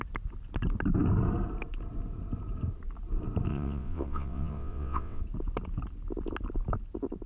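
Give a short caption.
Muffled underwater sound through a diving camera's housing.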